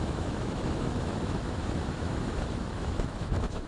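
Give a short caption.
Steady rush of wind and road noise on a bumper-mounted camera's microphone as a 1988 BMW 325is is driven at speed on a race track, the low rumble strongest and no engine note standing out.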